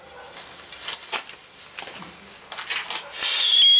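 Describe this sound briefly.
A lit firecracker sputters with a few sharp cracks.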